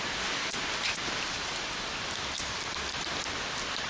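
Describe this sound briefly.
A ferret licking and nibbling at a person's fingers: scattered small, sharp clicks and ticks at an uneven pace over a steady hiss.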